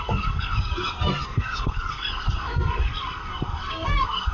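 A seabird colony calling: many birds at once giving short, overlapping calls, with occasional low thumps underneath.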